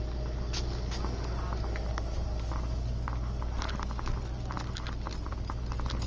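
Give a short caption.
Shop interior ambience.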